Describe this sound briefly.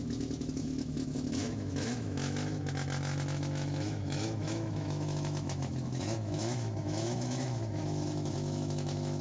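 Naturally aspirated drag-racing car engines idling and being blipped, the pitch stepping up and down.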